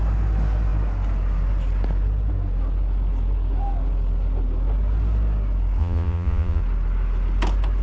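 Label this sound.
engine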